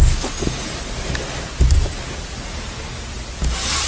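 Handling noise from a plastic compact 35mm film camera: two soft low thumps about a second and a half apart, with a few faint clicks after the first, as the camera is moved and set down on a table.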